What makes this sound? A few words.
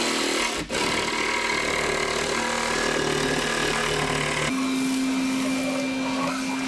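vacuum cleaner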